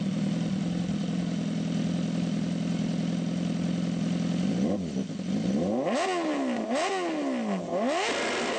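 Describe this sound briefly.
2015 BMW S1000RR's inline-four engine through an SC-Project slip-on exhaust, revved while standing.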